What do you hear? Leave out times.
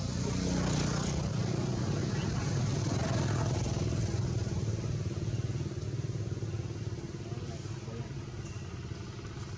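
Steady low rumble of motor traffic.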